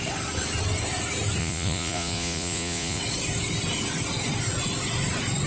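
Compressed-air gravity-feed spray gun hissing steadily as it sprays paint, with a low rumble underneath.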